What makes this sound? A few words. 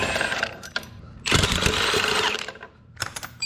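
impact wrench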